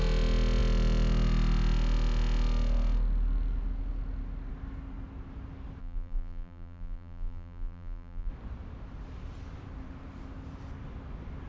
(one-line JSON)
{"title": "Seraing, Belgique - Wind playing", "date": "2017-03-18 16:40:00", "description": "In an abandoned coke plant, the wind is playing with a metal plate, which vibrates at every gust. This noise is only made by the wind.", "latitude": "50.61", "longitude": "5.53", "altitude": "65", "timezone": "Europe/Brussels"}